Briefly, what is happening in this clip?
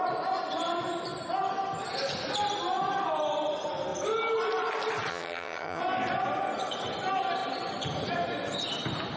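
Basketball bouncing on a hardwood gym floor during live play, with voices throughout, echoing in the large gym.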